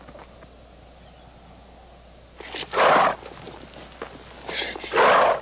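Two loud, harsh rushes of breath, each well under a second long and about two seconds apart, like heavy frightened gasping.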